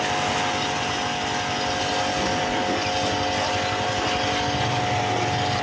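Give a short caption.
Electric pressure washer running while its jet sprays water onto a van: a steady motor hum over the hiss of the spray.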